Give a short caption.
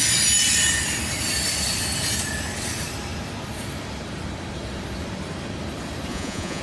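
CN freight train's lead diesel locomotives arriving with the horn sounding two long blasts.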